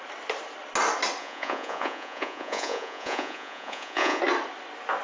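Handling clatter from a multicooker: a loud knock about half a second in as its body is set down on the table, light taps and rattles, then a glass lid clinking into place on its nonstick pot near the end.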